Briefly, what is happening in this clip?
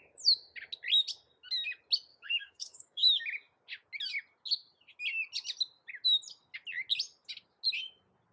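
Gray catbird singing: a few faint scattered notes.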